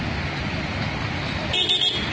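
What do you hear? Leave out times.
Traffic on a flooded road.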